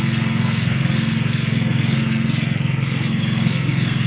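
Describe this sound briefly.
A steady low mechanical hum with a constant hiss above it.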